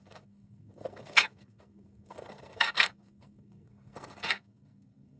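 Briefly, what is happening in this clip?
A knife slicing a green bell pepper and crusty bread on a glass cutting board.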